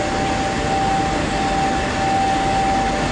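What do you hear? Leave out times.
A COMEXI FJ 2108 CNC eight-colour central-impression flexo printing press running in production.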